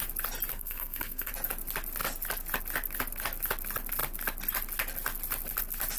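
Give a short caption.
Tarot cards being shuffled by hand.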